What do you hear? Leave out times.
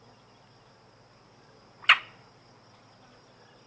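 Summer outdoor ambience: an insect trill holds one steady high note throughout.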